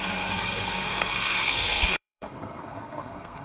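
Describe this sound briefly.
Underwater sound picked up through a camera's waterproof housing.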